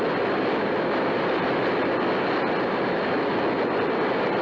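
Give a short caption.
Loud, steady rushing background noise in a DC-10's cockpit, played back from its cockpit voice recorder, muffled by the recorder's narrow range with little high treble.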